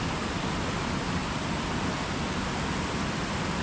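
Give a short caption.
Steady rushing of river rapids and of water pouring over a low dam's spillway.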